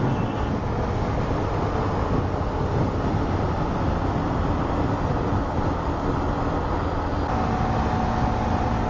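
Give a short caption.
Hero Xtreme 125R's 125 cc single-cylinder engine running steadily while riding, with road and wind noise.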